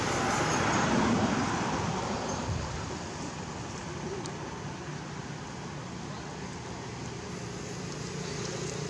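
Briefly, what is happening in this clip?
Motor traffic passing: a steady rumble that swells and fades several times as vehicles go by.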